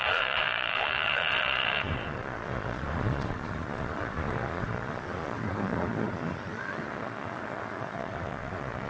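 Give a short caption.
Boeing 777 on final approach passing low overhead.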